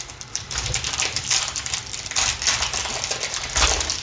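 Foil wrapper of a Topps 2020 Pro Debut baseball card pack crinkling and tearing as it is ripped open by hand: a dense run of crackles with several louder rips.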